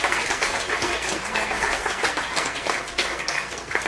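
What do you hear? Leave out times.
Audience applauding.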